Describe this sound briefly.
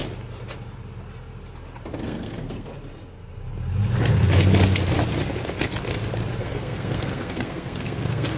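Dodge Ram 2500's Hemi V8 crawling over loose rock, tires crunching and popping on gravel and stones.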